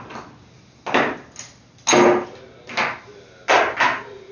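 Casino chips clicking together, about five sharp clacks at irregular intervals, as a stack of chips is counted out and traded for a $100 chip.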